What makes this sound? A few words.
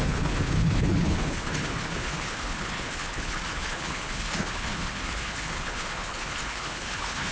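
thunderstorm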